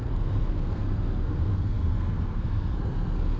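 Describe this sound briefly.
A 1994 Lexus ES300 with a V6 engine driving at a steady pace, its engine and road noise giving a steady low rumble.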